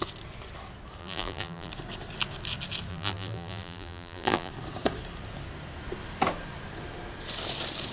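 Bubble wrap and plastic packaging rustling and crinkling as things are handled in a cardboard box, with a few light knocks. The crinkling gets louder near the end as a bubble-wrapped item is pulled out.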